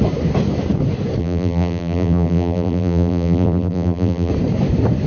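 DEMU (diesel-electric multiple unit) train running at speed: a steady rumble, with wind buffeting the microphone.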